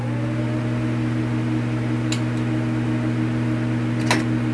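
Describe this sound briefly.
A low, steady humming drone of a few held tones.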